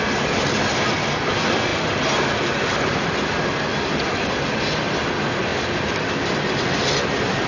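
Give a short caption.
Loaded-or-empty CSX coal cars of a freight train rolling past, steel wheels on rail giving a steady rolling noise with clickety-clack over the rail joints and a few sharp clicks.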